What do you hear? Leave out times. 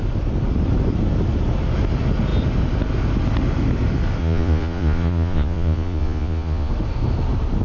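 Yamaha R15 V4's 155 cc single-cylinder engine heard from the rider's seat under heavy wind rumble on the microphone.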